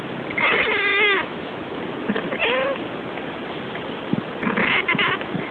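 Domestic cats meowing: three meows about two seconds apart, the first the longest.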